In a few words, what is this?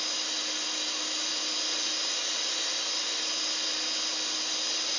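stand mixer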